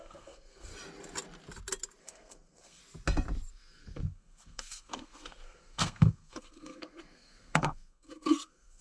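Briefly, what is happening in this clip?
Irregular clicks, clinks and rubbing of metal camp cooking gear being handled.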